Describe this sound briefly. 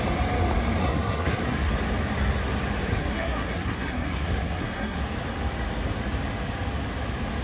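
A train running, a steady rumble with rail noise that slowly fades.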